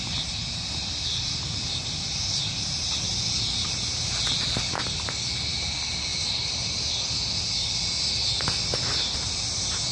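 Steady, high-pitched evening insect chorus, with a few sharp clicks; the loudest click comes about four and a half seconds in.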